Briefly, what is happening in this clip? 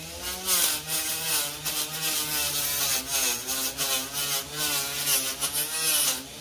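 Dremel rotary tool with a small flap sander, run slowly. Its motor hum wavers up and down in pitch, with short bursts of gritty rubbing as the abrasive lightly scuffs the high points of a dyed basswood carving coated in wet polyshade.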